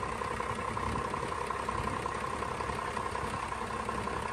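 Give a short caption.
1989 first-generation 12-valve Cummins 5.9 L inline-six turbo diesel idling steadily, run for the first time in a while.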